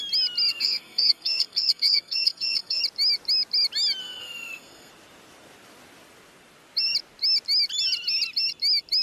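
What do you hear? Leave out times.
Eagle calling.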